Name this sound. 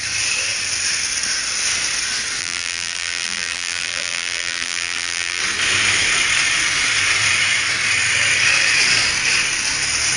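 gear motor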